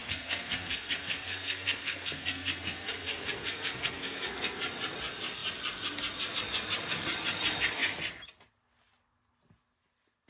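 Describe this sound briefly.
American Flyer S-gauge toy steam train running on the layout: a steady hissing run with a fast, even rhythm.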